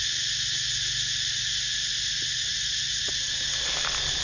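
Steady outdoor insect chorus droning at a high pitch, over a faint low hum, with a few faint ticks late on.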